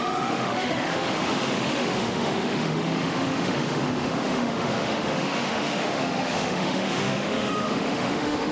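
A pack of stock cars racing around a short oval track, their engines running hard in a steady, loud, continuous drone.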